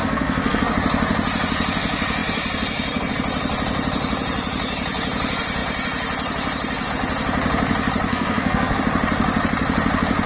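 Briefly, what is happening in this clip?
Stationary single-cylinder diesel engine running a belt-driven circular saw as it rips sengon logs into square beams. The engine and blade noise is continuous and changes abruptly several times.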